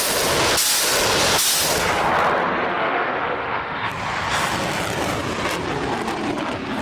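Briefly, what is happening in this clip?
A battery of truck-mounted multiple rocket launchers firing a salvo.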